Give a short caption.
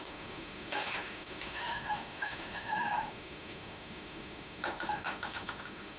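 Onions sizzling as they deep-fry in hot oil in a nonstick pan, while a metal slotted skimmer scoops them out, scraping and clinking against the pan several times.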